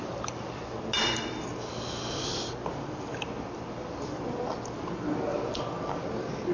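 A metal spoon knocks once against a stainless steel bowl of bibimbap about a second in, with a short bright ring, then scrapes through the rice as it scoops. Faint chewing follows as the spoonful is eaten.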